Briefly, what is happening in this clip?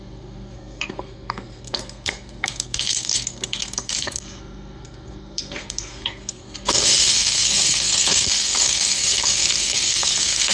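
A wooden spoon clicks and scrapes lightly in a nearly empty nonstick frying pan.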